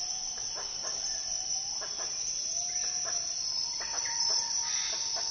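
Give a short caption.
Rainforest ambience: a steady high-pitched insect drone with many birds calling over it, repeated short curved notes at a middle pitch and brief higher whistled calls scattered throughout.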